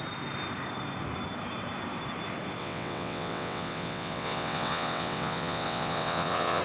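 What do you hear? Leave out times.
Airbus A330-202 jet airliner on approach to land, its turbofan engines making a rushing noise with a thin high whine.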